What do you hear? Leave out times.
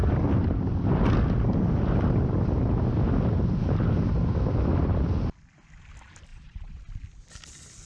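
Bote Rover inflatable microskiff running at speed: outboard motor, rushing water and spray, with heavy wind on the microphone.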